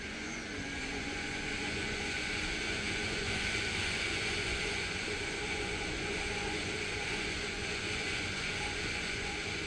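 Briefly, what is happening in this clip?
Snowmobile engine running steadily at speed over a groomed snow trail.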